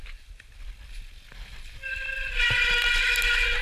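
Mountain bike disc brakes on a wet, muddy descent: the bike first rolls and rattles over the dirt track, then about two seconds in the brakes start a loud, steady, high-pitched squeal. The squeal is typical of rain-soaked pads and rotors. A couple of knocks from the bike hitting bumps sound over it.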